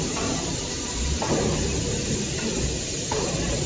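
Steady machinery noise in a paper-converting workshop: a continuous high hiss over a low rumble, with a few brief swells.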